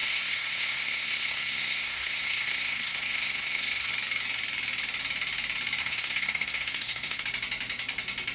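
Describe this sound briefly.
Novatec D902SB rear hub's freehub, 40 points of engagement, clicking as the spinning rear wheel freewheels. The pawls ratchet so fast that the clicks blend into a steady buzz.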